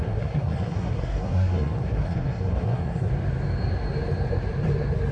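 Metro train running on an elevated track, heard from inside the car: a steady low rumble of wheels and motors, with a faint whine coming in near the end.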